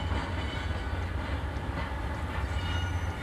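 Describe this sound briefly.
Diesel locomotives hauling an intermodal freight train, a steady low rumble of engines and rolling cars.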